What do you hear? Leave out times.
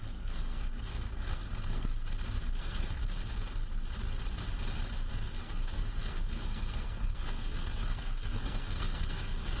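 Wind and road noise from a moving 2008 Hyundai Sonata, heard from a camera on its trunk: a steady deep rumble of wind buffeting the microphone, with tyre hiss.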